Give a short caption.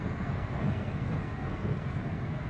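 Car cabin noise while driving: steady engine and tyre rumble.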